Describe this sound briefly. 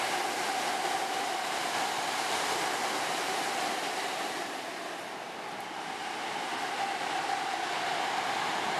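Hankyu 7000-series 'Kyo-train Garaku' electric train running past on the tracks.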